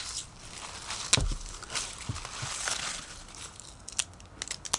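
Dry husk leaves being torn and stripped by hand from an ear of popcorn maize: crackling, rustling tears, with a few sharp clicks near the end.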